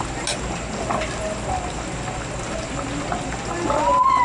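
Chicken pochero broth simmering faintly in a metal pan on a gas burner while a utensil stirs it, with one sharp clink of the utensil against the pan about half a second in. Near the end a short tone rises and falls.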